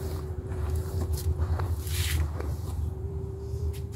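Hairbrush pulled through long hair in a few short strokes, over a steady low hum.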